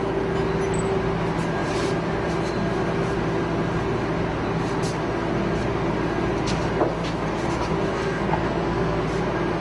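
Steady machine-like hum over an even rushing noise, with a few faint clicks.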